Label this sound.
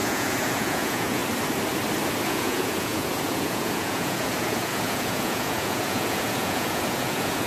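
waterfall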